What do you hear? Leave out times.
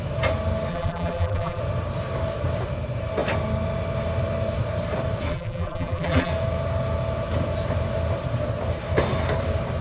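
Hitachi hydraulic excavator running steadily, a low engine rumble with a constant whine over it. It is broken by a dozen or so sharp metallic clanks and knocks of steel tubing.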